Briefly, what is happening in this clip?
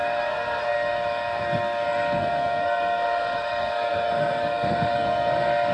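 Steady whine of an electric RC plane's brushless motor and pusher propeller in flight, an even tone with overtones. Low gusts of wind buffet the microphone.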